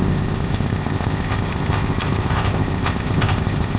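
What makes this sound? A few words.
diesel engine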